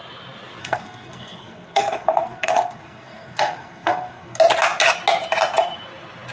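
A metal spoon knocks and scrapes against a stainless steel mixer jar and bowl while batter is scooped out. It makes short clinks and knocks that come in irregular clusters, thickest about four and a half seconds in.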